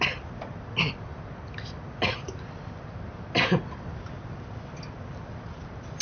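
A woman coughing in short single bursts while drinking water, about five times, with the loudest a double cough about three and a half seconds in: coughing on thin liquids, a sign of swallowing difficulty (dysphagia) after a stroke.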